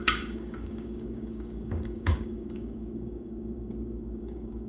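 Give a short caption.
Light clicks, taps and scrapes of paint cups and tools being handled while acrylic pour paint is mixed and set up again.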